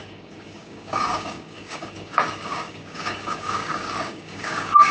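A spoon stirring cornstarch into cold water in a stainless steel pot, dissolving the starch: an on-and-off scraping and swishing against the bottom, with a few sharp clinks on the pot, the loudest about four and a half seconds in.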